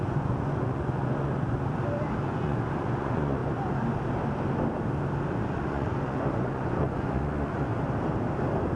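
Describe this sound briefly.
Riding a motorbike through heavy street traffic.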